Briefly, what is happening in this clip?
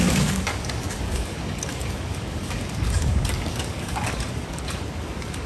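A hailstorm: hail and rain pelting down, a dense hiss peppered with sharp ticks of hailstones striking.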